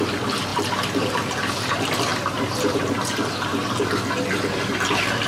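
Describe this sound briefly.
Petrol trickling faintly through a spout into a plastic jug, topping up the oil already in it to make two-stroke mix.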